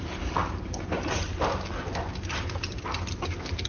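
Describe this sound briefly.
Three-week-old French bulldog puppies making short squeaks and scattered soft clicks and smacks as they lick at a tray of weaning mush and scrabble on the puppy pads.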